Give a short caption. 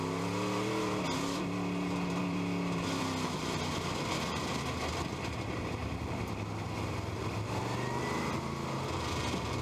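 Dirt modified race car's V8 engine at racing speed, heard from inside the cockpit. Its pitch climbs on the straights and drops back as the throttle is lifted for the turns, several times over.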